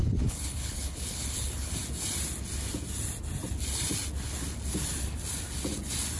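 A brief knock of wooden trim boards being handled, then faint, soft rubbing of small foam paint rollers over wood siding, with a stroke about every second.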